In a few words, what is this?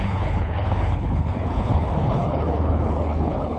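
wind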